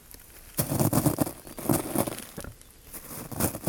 Fraissinet-de-Lozère, France - Granite stones
The Lozere mounts. This desertic area is made of granite stones. It's completely different from surroundings. Here, I'm playing with the stones, in aim to show what is different with it. As I want to show it screechs a lot, I hardly scrub stones.
Mas-d'Orcières, France, 28 April 2016, 12:40